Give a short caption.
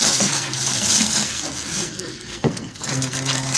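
Plastic drink bottles and a plastic carrier bag crinkling and rustling in uneven bursts as they are handled.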